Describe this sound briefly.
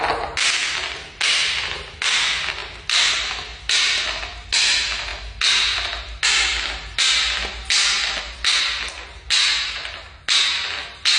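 A plastic drink bottle tumbling down marble stairs, hitting each step in turn.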